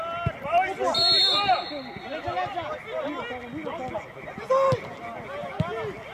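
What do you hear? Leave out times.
Players shouting and calling to each other on a football pitch, several voices at once.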